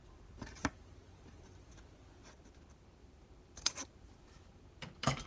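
Scissors snipping a short cut into black cardstock: a few light clicks and paper handling, with the loudest, sharpest snip about three and a half seconds in and more rustling of the card near the end.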